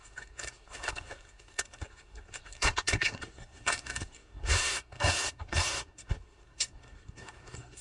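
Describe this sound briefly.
Monitor stands being unscrewed and taken apart: short whirring runs of a cordless drill-driver among clinks and rattles of screws and metal parts.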